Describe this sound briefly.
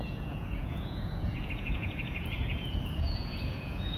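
High bird chirps come and go over a steady low rumble of ambient noise.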